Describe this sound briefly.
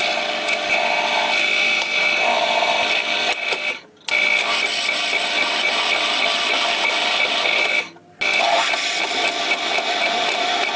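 Light metallic clicks and ticks of a wrench working nuts and bolts on a metal mounting bar.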